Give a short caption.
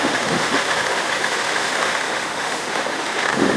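Rushing noise of skiing downhill with a handheld camera: wind across the microphone and skis sliding over the snow.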